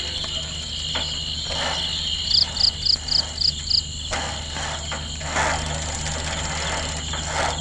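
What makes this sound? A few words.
crickets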